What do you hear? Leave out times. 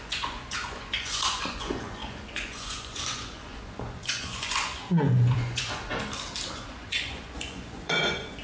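Person chewing juicy fruit close to the microphone: a run of short wet clicks and smacks.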